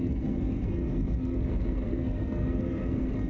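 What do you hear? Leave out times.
Airliner's jet engines at takeoff thrust, heard from inside the cabin beside the wing: a loud, steady roar with a constant hum, through the takeoff roll, lift-off and initial climb.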